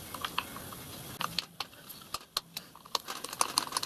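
Irregular light clicks and ticks of small steel parts being handled on a miniature locomotive tender chassis, as a keeper bar is fitted across the axlebox guides and an Allen key is set to its screws. The clicks come more thickly in the second half.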